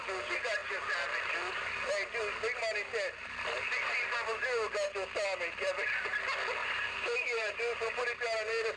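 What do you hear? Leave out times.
Voices of other stations coming through a CB radio's speaker, garbled and unintelligible, over a steady hiss of band noise.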